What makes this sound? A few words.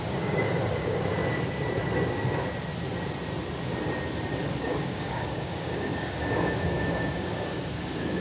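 wind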